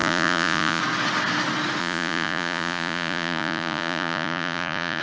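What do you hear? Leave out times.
GO Transit commuter train running past, a steady rumble that slowly fades.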